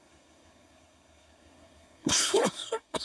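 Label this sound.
cough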